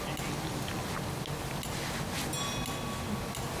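Fireworks popping faintly: a handful of sharp, irregular cracks spaced about half a second to a second apart, over a low steady rumble.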